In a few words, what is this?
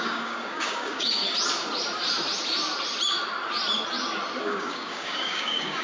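songbird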